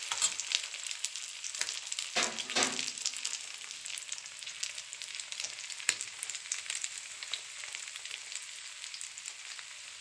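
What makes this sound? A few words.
frying eggs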